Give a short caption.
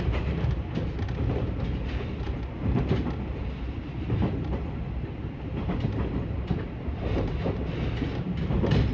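A diesel railcar on the unelectrified JR Tsuyama Line running at speed, heard from inside the carriage: a steady low rumble of engine and running gear, with the wheels clicking irregularly over rail joints.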